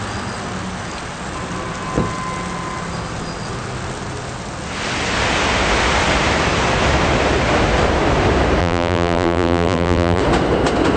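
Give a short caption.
An RTS transit bus's diesel engine running as it pulls away on a slushy street.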